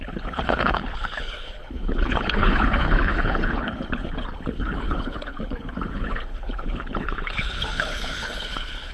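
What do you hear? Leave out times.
Scuba diver breathing through a regulator underwater: a soft hiss on each inhalation.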